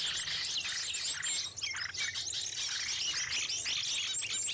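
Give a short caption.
Dense, unbroken chatter of many small birds: rapid high chirps and squeaky calls overlapping, with a few brief breaks. It is a bird-lure call (suara pikat) meant to draw forest birds in.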